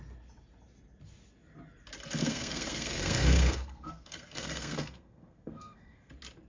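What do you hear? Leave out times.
Sewing machine stitching down a neckline facing in short runs.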